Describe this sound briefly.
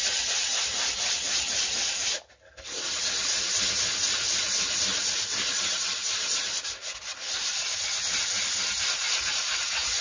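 800-grit wet-and-dry paper rubbed by hand over a primed model aircraft cowl with soapy water, wet-sanding the primer and red cellulose stopper flat: a steady rasping hiss.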